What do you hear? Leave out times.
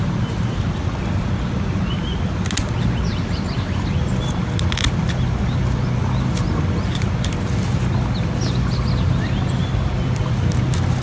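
Hand pruning shears snipping lavender stems.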